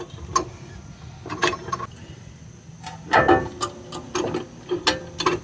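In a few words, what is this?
brake caliper clamp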